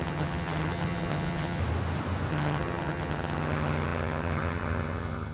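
Steady wash of city traffic noise that fades out near the end.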